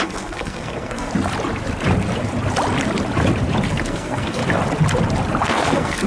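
Water splashing and slopping at the surface beside a boat as a hooked bronze whaler shark moves alongside, with wind on the microphone. A louder splash comes near the end as the shark churns the surface.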